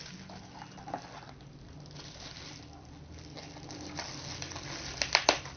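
Plastic bubble wrap crinkling as it is handled and pulled open, with a few sharp crackles a little over five seconds in, the loudest part.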